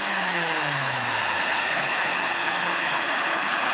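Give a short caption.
Honda Civic EK's engine making a full-throttle pull on a chassis dynamometer.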